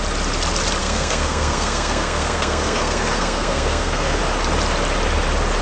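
Small waves lapping against the rocks of the shoreline, with scattered light splashy ticks, over a steady low rumble.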